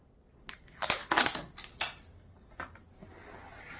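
Blue painter's tape being peeled off a wooden kitchen drawer front: a crackling rip lasting about a second, starting about a second in, followed by a few short clicks.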